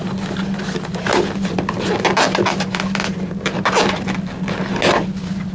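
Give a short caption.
Cheek pad being unsnapped and pulled out of an HJC F70 full-face motorcycle helmet: scattered clicks from the pad's snaps and plastic tabs, with rustling of the padding against the shell.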